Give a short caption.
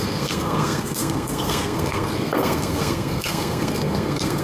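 Close, wet chewing and lip-smacking of a person biting tender braised pork rib meat off the bone.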